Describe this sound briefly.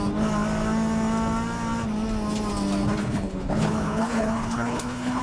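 Honda Civic rally car's engine heard from inside the cabin at hard throttle on a stage, its pitch climbing through the revs and dropping sharply at gear changes and lifts for corners.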